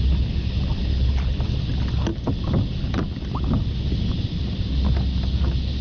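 Steady wind noise on the microphone. From about two and a half to three and a half seconds in, a few short splashes and knocks come as a crab drop net is pulled up through the water beside the kayak.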